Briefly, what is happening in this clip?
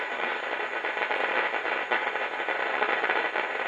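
Static hiss and crackle from the speaker of a 1940 Philco 40-180 tube radio as it is tuned across the police band between stations.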